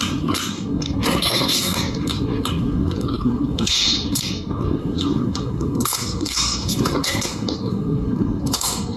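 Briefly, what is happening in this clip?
Close-miked eating: snow crab leg shells snapped and cracked apart by hand in irregular sharp crackles, mixed with chewing and wet mouth smacking.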